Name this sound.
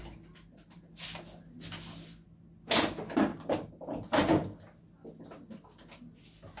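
refrigerator door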